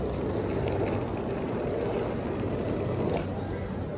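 Hard-shell rolling suitcase's wheels running over rough concrete pavement, a steady rolling rattle, with a low hum of vehicles underneath.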